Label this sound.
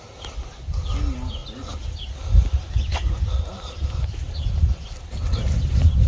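children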